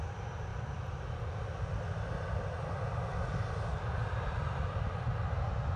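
Jet engines of a Boeing 737-800 (CFM56 turbofans) running up for the takeoff roll, heard from beside the runway as a steady engine noise with a low rumble that grows slightly louder.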